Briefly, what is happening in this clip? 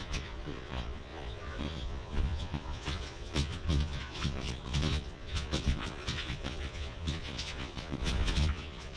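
Wind buffeting the microphone aboard a small fishing boat, over a steady low rumble, with frequent irregular knocks and clicks.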